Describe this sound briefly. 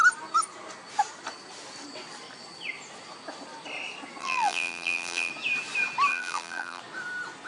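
Month-old puppies whining and whimpering: many short, high whines, each falling in pitch, coming in quick runs. The whining is broken by a few brief silences.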